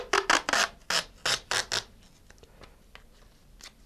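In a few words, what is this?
tape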